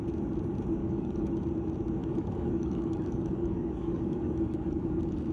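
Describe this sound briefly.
Steady cabin noise of a Boeing 737-800 in flight, heard from a window seat over the wing: the drone of its CFM56-7B turbofan engines and rushing air.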